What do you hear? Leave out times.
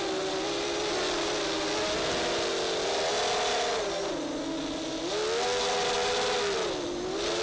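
Four brushless motors (Lumenier 2206, 2000 kv, on 4S) spinning HQProp Bullnose 5x4.5 propellers on an FPV racing quadcopter, heard up close on the quad itself. The whine rises and falls continuously as the throttle is worked through the flight.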